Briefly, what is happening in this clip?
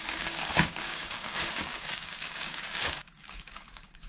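Clear plastic packaging bag crinkling and rustling as a kayak paddle section is pulled out of it.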